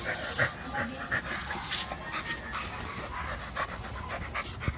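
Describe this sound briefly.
American Bully dog panting close to the microphone while playing, open-mouthed, with bumps and rubbing as the phone is jostled against it.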